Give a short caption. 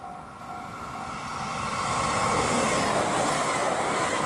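Super Hakuto HOT7000-series diesel limited-express train approaching and passing close at speed.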